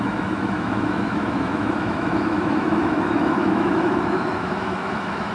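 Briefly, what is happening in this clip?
Cessna 525 CitationJet's Williams FJ44 turbofans running on the ground.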